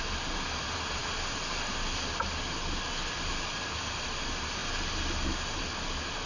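Steady rush of water from a FlowRider sheet-wave machine, with water pumped up and over the padded slope. A single short sharp click cuts through it nearly two and a half seconds in.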